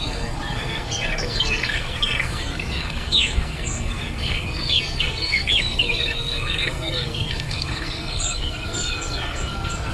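Many songbirds chirping and trilling together in a busy chorus of short, quick calls, over a steady low rumble.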